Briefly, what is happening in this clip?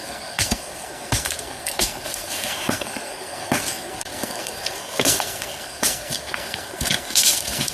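Digging into a wet, muddy stream bank with a small hoe: a string of sharp knocks as the blade chops into mud, with wet slopping and splashing in shallow stream water.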